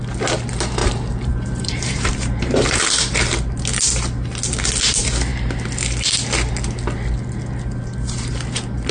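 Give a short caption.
Glossy clear-and-clay slime with beads mixed in, squished, stretched and folded by hand, giving irregular wet pops and clicks, some sharper and louder than others.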